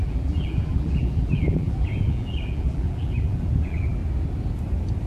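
A small bird chirping, a quick run of about nine short high notes that stops about three and a half seconds in, over a steady low rumble.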